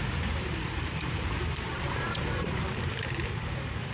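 Fresh herb leaves crinkling and ticking as a piece of fried tofu is wrapped and held in the fingers, a handful of sharp little crackles about half a second apart, over a steady low rumble.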